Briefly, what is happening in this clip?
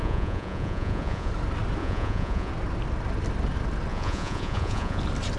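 Wind rushing over the microphone with water lapping around a small boat, a steady noise heavy in the low end.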